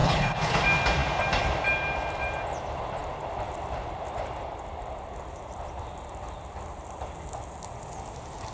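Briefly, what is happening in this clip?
A passenger railcar's rumble fading as it moves away from the crossing.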